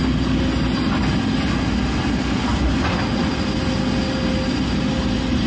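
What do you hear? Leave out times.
JCB JS220 tracked excavator's diesel engine running steadily under working load, with the clatter of its steel tracks and hydraulics.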